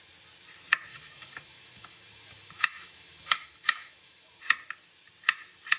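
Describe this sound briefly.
Chef's knife cutting a peeled potato into cubes on a wooden cutting board: a series of sharp, uneven taps as the blade goes through and strikes the board.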